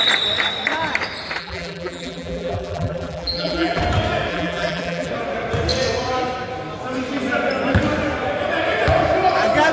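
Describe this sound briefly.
Basketball being dribbled and bounced on a wooden sports-hall floor, with players' shouts over it, echoing in the large hall.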